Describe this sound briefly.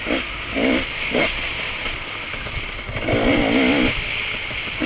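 Dirt bike engine heard from the rider's helmet, revving up and dropping back again and again as it is ridden hard over rough trail, with steady wind and road noise.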